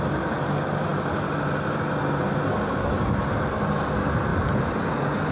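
Twin-engine jet airliner on short final approach, its engines a steady low roar. Near the end, a sudden low rumble of wind buffeting the microphone.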